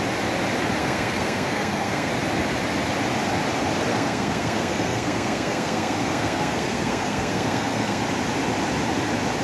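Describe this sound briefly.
A river in flood, thick with mud, rushing in a loud, steady torrent.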